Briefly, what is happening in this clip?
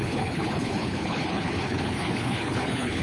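Steady low rumble of a large container ship's engine as the ship passes close by.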